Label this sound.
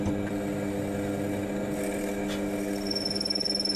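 drill press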